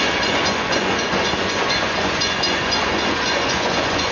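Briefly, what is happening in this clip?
Freight cars of a long manifest train rolling slowly past close by: a steady rumble with the clatter of steel wheels over the rail joints.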